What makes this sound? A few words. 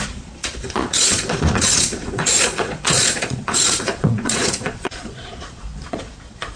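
ratchet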